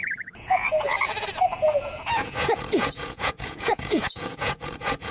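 A hand saw sawing in rapid, regular strokes from about two seconds in, with short falling squeaky calls among the strokes. It is preceded by a short croak and a high steady tone.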